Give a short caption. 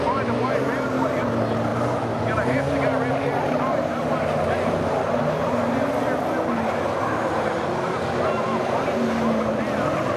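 A field of V8 dirt-track saloon cars racing on a speedway oval. Several engines are heard at once, their revs rising and falling again and again as the cars power out of the turns.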